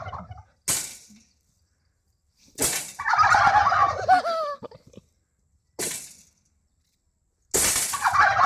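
A flock of domestic turkey toms gobbling together in three loud rattling bursts: around the start, about 2.5 s in and about 7.5 s in. Between the bursts come two short sharp noises. The gobbling is the toms' answer to loud noises.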